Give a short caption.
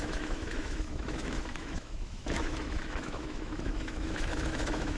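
2021 Santa Cruz 5010 mountain bike riding fast downhill over a chunky dirt and rock trail. Steady tyre noise mixes with rapid rattling clicks of chain and frame, and wind rumbles on the microphone.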